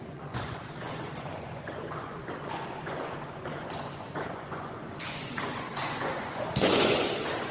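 Table tennis rally: the celluloid-type ball knocking off the paddles and bouncing on the table in a quick back-and-forth of light clicks, about two a second. There is a louder burst about six and a half seconds in.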